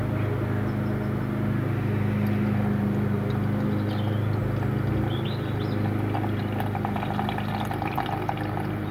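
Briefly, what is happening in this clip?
Gold-foil solution in poor man's aqua regia (hydrochloric acid and potassium nitrate) is poured from a glass beaker in a thin stream onto filter paper in a glass funnel.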